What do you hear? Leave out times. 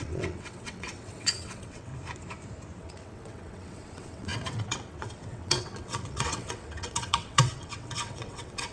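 Hand tools working the small screws out of a 3D printer's aluminium heat bed.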